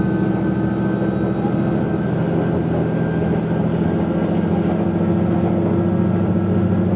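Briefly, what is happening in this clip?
Diesel railcar running, heard from inside the passenger cabin with a steady engine drone.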